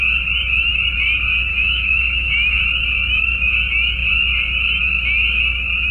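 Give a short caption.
Spring peepers calling.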